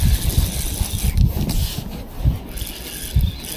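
Fishing reel being cranked as a hooked fish is reeled in on a bottom rod, with uneven low knocks of rod and reel handling that ease off somewhat after halfway.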